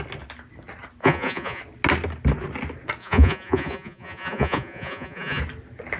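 Handling noise: irregular clicks, taps and soft knocks of things being moved about, the sharpest click about two seconds in.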